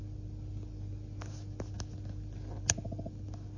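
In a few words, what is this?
room tone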